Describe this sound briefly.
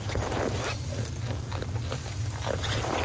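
Goats crunching and chewing ginger snap cookies from a hand.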